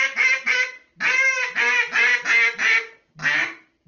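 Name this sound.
duck call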